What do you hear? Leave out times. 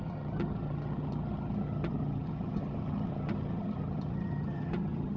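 Small Suzuki four-stroke outboard motor running steadily while the boat is under way.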